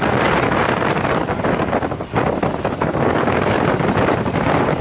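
Strong wind buffeting the microphone in repeated gusts, over a steady low engine rumble of a moving vehicle.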